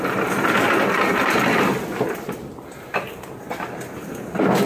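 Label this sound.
caster wheels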